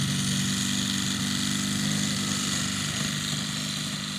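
Engine of a large radio-controlled scale model aeroplane running steadily at low throttle while the model taxis on grass, growing slightly fainter.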